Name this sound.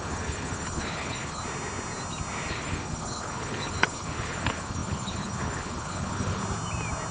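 outdoor ambience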